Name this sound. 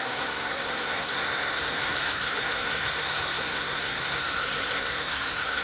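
car engine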